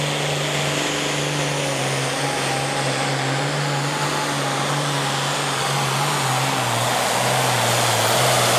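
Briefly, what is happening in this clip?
International hot farm pulling tractor's turbocharged engine at full throttle hauling the sled, a high turbo whistle over a steady engine drone whose pitch sags lower as it labours under the load.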